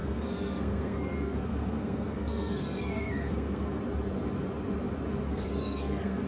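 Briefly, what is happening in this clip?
Young kittens mewing while play-fighting: several high-pitched mews, some short, some sliding down in pitch.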